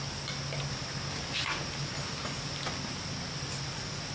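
Steady high-pitched insect trill, like crickets, over a faint low hum, with a few faint clicks and a short scrape about one and a half seconds in.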